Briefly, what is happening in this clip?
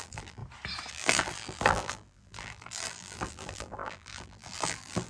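Pages of a paper colouring book being turned and smoothed flat by hand: a few brief paper rustles and swishes.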